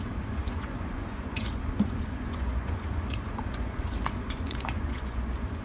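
Hand squeezing and kneading wet, half-set slime in a glass bowl of liquid activator: irregular squelching with many small sticky pops and clicks as the slime binds.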